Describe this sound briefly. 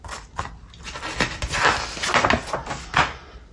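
Pages of a paper instruction booklet being turned by hand: a few light paper ticks.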